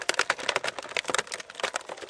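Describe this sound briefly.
Twin-shaft shredder's steel cutters cracking and crunching hard plastic toys, a dense, splintering crackle.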